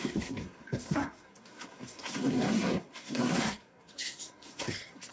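Kraft paper facing of a fiberglass insulation batt crinkling and rustling as it is pressed flat and lifted, in several loud irregular bursts, the loudest between about two and four seconds in.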